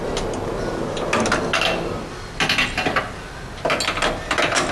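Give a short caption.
Sharp metal clinks and knocks as hands work at the spindle and tooling of a valve seat and guide machine.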